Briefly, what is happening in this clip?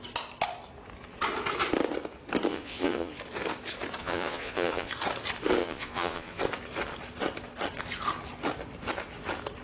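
Hard ice bars being bitten and crunched in the mouth.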